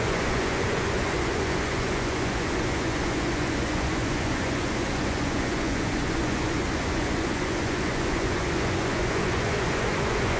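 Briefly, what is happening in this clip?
Electric motor and propeller of an FPV model aircraft running steadily under loud wind rush on its onboard camera.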